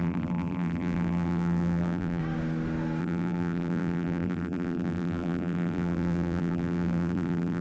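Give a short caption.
Boat's outboard motor running steadily at cruising speed, a loud constant drone that holds one pitch throughout.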